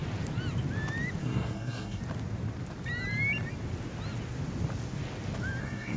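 Wild birds calling repeatedly, in short arched chirps and rising whistled glides, over a steady low rumble.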